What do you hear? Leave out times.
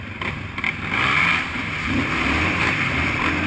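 ATV engine running under load, its pitch rising and falling repeatedly as the throttle opens and closes.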